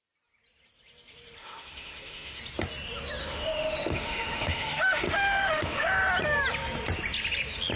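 A little over a second of silence, then an outdoor ambience fades in: small birds chirping and a rooster crowing, with a stretch of call notes in the middle. Footsteps click on hard ground about every two-thirds of a second as a man walks along the street.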